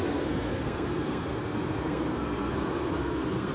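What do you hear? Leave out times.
Ocean surf breaking and washing up a sandy beach, a steady rushing noise, with wind rumbling on the microphone.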